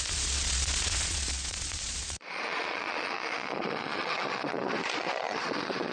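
Glitch-transition static: hissing noise over a low electric hum that cuts off abruptly after about two seconds. Then open-air background noise with scattered light clacks and scrapes as a skateboard is handled and flipped over on a hard court surface.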